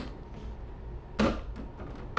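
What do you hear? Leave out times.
The translucent plastic rear housing of an iMac G3 is slid and pressed onto the computer. It makes irregular clicks, knocks and scrapes of plastic on plastic as it is worked down to line up with its locating pins.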